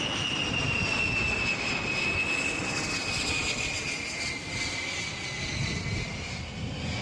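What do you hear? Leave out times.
A-10 Thunderbolt II's twin TF34 high-bypass turbofan engines running in flight: a loud, high whine over a steady rumble.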